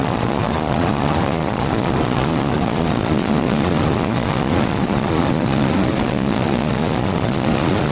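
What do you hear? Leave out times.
Steady road and wind noise of a car cruising at highway speed, an even rushing hiss with no engine note standing out and no change in level.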